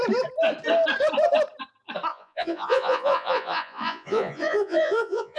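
High-pitched falsetto laughter from the sock puppet performers, rapid repeated "ha-ha" pulses in bursts, with a brief pause about two seconds in.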